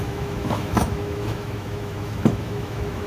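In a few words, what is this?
hand tools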